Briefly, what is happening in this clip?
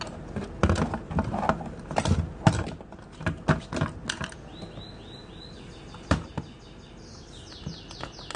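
Plastic case parts of a Jumper T18 Pro radio transmitter being fitted and pressed shut by hand.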